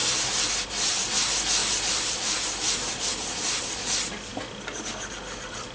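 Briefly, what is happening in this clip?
A sponge and fingertips rubbing the paper backing off a coaster's reverse image transfer, with a steady scratchy rubbing.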